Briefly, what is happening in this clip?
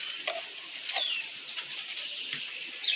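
Paintbrush scrubbing varnish onto a rough mortar surface, heard as a string of short scratchy strokes.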